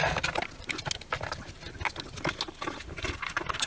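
Irregular small clicks and knocks of hard plastic motor-casing halves and the circular saw's housing being handled and fitted together, with a louder knock near the end.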